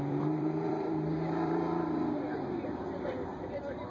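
Diesel engine of a yellow Crown Supercoach Series II school bus pulling away, its pitch stepping up about a second in, then fading as the bus drives off.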